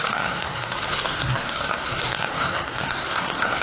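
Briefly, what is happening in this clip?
Light rain ticking on an umbrella held over the recorder: scattered, irregular sharp drops over a soft, faint hiss.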